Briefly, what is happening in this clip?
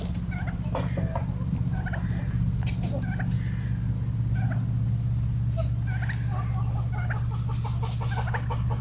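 A flock of laying hens clucking softly as they forage.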